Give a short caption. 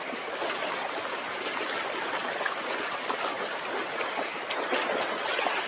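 Shallow river water rushing over rocks, with louder splashing at times as a dog wades and paws through it.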